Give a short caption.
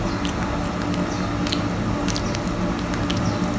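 Baby monkey chewing a soft banana, with faint wet mouth clicks and smacks coming irregularly.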